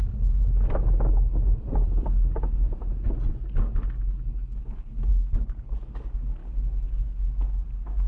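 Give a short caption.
Wind rumbling on the microphone during a bicycle ride.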